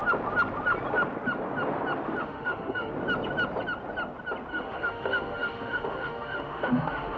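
A flock of gulls calling, a quick run of short, repeated cries at about three or four a second, over a steady background hiss.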